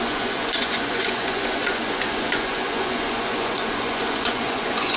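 About six faint, sharp clicks, spread out, of small metal pistol parts being handled as the slide of a Phoenix Arms HP22A is worked back onto the frame against the hammer spring.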